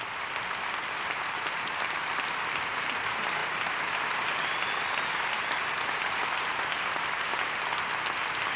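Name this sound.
audience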